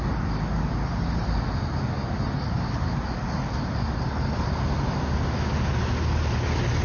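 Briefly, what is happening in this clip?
Crickets chirping in the night.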